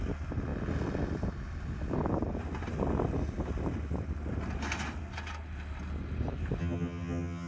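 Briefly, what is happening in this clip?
Hitachi EX100 wheeled excavator's diesel engine running steadily while its bucket scrapes and knocks through loose stone, with irregular clatters of rock.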